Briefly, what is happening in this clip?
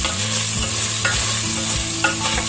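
Beef chunks sizzling as they brown in a little oil in an aluminium pot, stirred and turned with a wooden spoon. Scattered clicks and scrapes of the spoon against the pot run over the steady frying hiss.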